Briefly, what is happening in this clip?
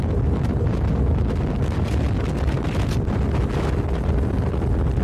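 Motorboat engine running steadily at speed, with heavy wind buffeting the microphone.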